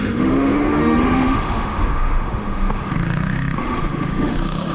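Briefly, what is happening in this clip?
Dirt bike engine heard from on board while riding a motocross track.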